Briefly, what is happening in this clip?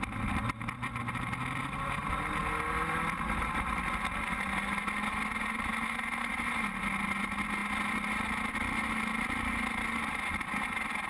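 Open-wheel FS2.0 race car's engine running, heard from the onboard camera, its pitch drifting gently up and down over a constant hiss.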